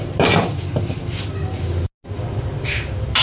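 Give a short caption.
Metal cookware clinking and knocking several times as a steel bowl of soaked dal is handled inside an aluminium pressure cooker.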